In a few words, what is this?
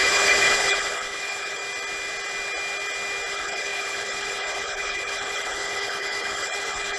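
heat gun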